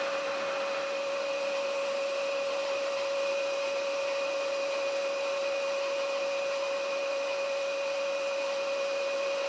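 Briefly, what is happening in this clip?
Milling machine running with a steady high whine.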